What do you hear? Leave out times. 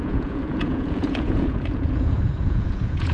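High-speed mobility scooter riding along a paved road: a steady low rumble of motor and tyres, with scattered clicks and rattles from bumps.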